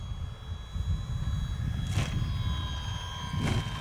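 Electric motor and propeller of a Flite Test Freedom Fox RC plane whining steadily as it flies a low pass, with a low wind rumble on the microphone. Two brief hisses come about two and three and a half seconds in.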